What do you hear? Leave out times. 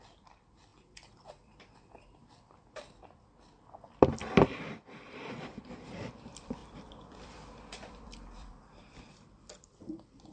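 Close-up eating sounds: a metal spoon clinking and scraping against a plate of jollof rice, salad and chicken, with chewing and crunching in between. A few sharp clinks stand out.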